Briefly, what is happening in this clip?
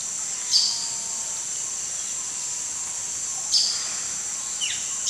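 Rainforest ambience: a steady high-pitched insect drone.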